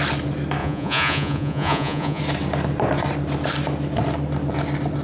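Paper pages of a picture book being handled and turned, soft rustles and brushes scattered through, over a steady low hum.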